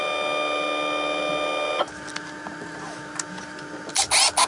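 CNC router's stepper motors whining steadily as the machine probes the Z height onto a touch plate, stopping suddenly about two seconds in. Near the end, a cordless drill drives a screw into an acetal block in several short bursts.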